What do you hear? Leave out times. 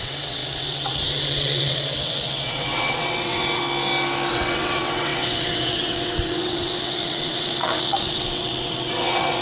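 SCM SC 1 Genius sliding-table circular saw running steadily while its blade, raised to about 6–7 mm, cuts a series of shallow grooving passes into wooden drawer panels, with the cutting noise rising on each of several passes. A few sharp knocks come from the workpiece being handled on the carriage.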